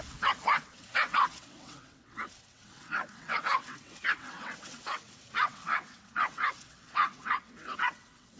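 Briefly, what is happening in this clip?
Puppies yapping during rough play.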